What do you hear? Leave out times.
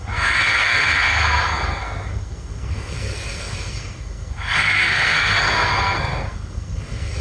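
A person's slow, deep breaths while holding a yoga bridge pose.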